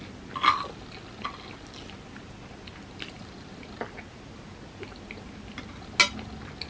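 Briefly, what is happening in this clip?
Close-up eating sounds of a person chewing soft, gooey red velvet cookie: scattered wet mouth clicks and smacks.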